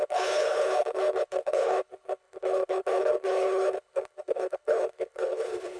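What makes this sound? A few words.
steam locomotive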